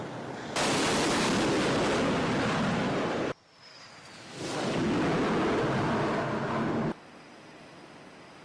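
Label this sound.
jet engine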